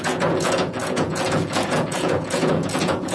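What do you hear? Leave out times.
Steel box-section dolly being fitted and fastened under a car body: irregular metal knocks, clanks and scraping.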